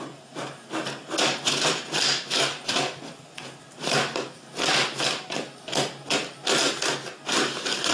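A cat pawing and scratching at a printer and its paper: an irregular string of sharp taps and clicks, starting about a second in.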